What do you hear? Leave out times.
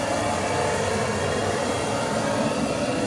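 Hose-fed handheld gas torch burning with a steady roar as its flame is played over a stainless steel sink, heating the metal to kosher it.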